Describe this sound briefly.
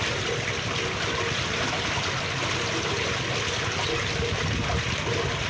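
Water flowing steadily in a stream.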